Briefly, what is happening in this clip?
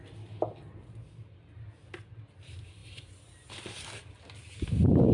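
Small erasers and a clear bowl handled on a tabletop: a few light clicks and rustles.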